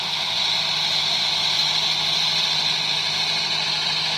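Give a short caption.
Massey Ferguson 385 4WD tractor's four-cylinder diesel engine running steadily under load as it pulls a rotary tiller through the soil.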